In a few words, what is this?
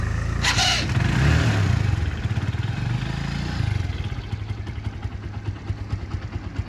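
vehicle engine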